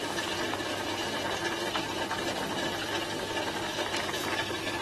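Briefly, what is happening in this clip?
Aquarium filter pump running with a steady low hum, and water bubbling at the surface, faint, with scattered small ticks.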